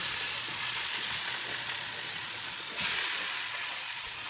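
Air fryer running while it cooks chicken thighs: a steady, loud hiss with no tone to it, jumping up briefly about three seconds in.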